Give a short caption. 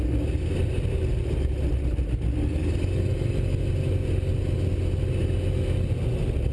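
Rotax 912 flat-four aircraft engine fed by an AeroInjector, running steadily at taxi power and heard from inside the cockpit.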